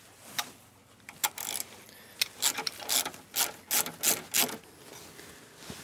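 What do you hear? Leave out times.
Socket ratchet clicking in short runs as the motorcycle's fuel tank mounting bolts are undone, with a few sharper metal clicks and knocks between.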